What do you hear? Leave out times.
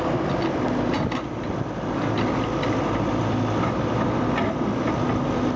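Diesel engines of a Komatsu backhoe loader and a JCB mini excavator running steadily while they dig and move earth, with occasional sharp clanks.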